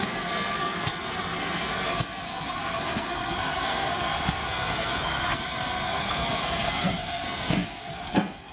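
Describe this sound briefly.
GWR Saint class 4-6-0 steam locomotive 2999 Lady of Legend and its coaches rolling slowly past as the train comes into the station, with a steady running din.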